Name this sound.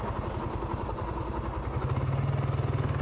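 motorcycle engine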